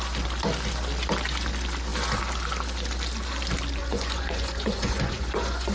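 Wooden spatula stirring a thick, saucy pork stew in a wok, with a few light knocks of the spatula against the pan over the soft wet sound of the simmering sauce.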